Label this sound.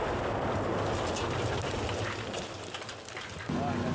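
explosion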